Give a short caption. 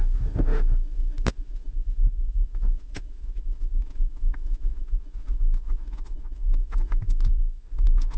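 Silicone spatula stirring and scraping a thick slime mixture in a glass bowl, with sharp clicks against the glass over a heavy low rumble.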